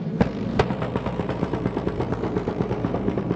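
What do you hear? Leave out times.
Wayuu kasha, a rope-laced wooden drum, beaten with two sticks.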